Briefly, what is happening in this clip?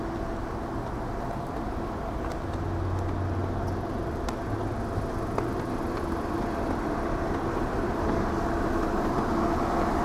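Cars driving slowly past on a street, over a steady street hum.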